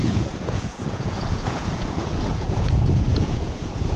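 Wind rushing and buffeting over the camera's microphone during a downhill ski run, mixed with the hiss and scrape of skis on snow. The low rumble swells and dips as speed changes.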